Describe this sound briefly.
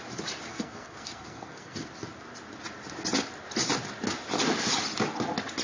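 A Doberman and a Prague ratter scuffling together on bedding.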